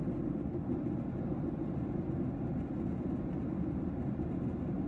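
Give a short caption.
Steady in-flight cabin noise of a Boeing 737-800: its CFM56-7B turbofans and the airflow over the fuselage, heard inside the cabin as an even, low-pitched noise that does not change.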